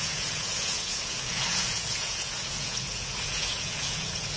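Marinated chicken pieces sizzling steadily in hot oil in a stainless steel kadai as they are turned by hand, with a faint steady low hum underneath.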